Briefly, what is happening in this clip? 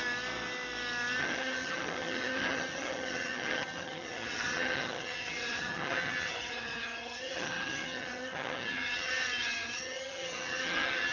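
Radio-controlled model helicopter flying: a steady engine and rotor whine whose pitch wavers up and down as it manoeuvres.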